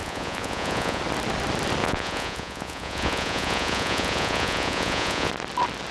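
Optical soundtrack noise from a 16mm film print's leader: a faint steady hiss with crackle and a low hum, a sharp pop about two seconds in and a couple more near the end. Just after them a very short beep, the countdown leader's sync pop.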